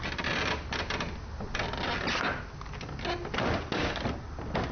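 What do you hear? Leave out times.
A scatter of plastic clicks, taps and rattles as an aftermarket gloss-black kidney grille is lined up and pushed into a BMW F30's front bumper, its mounting tabs snapping into their holes.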